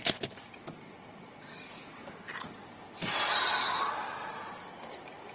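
A few sharp clicks and knocks of handling near the start, then a man's heavy sigh, a loud breathy exhale of about a second that fades out.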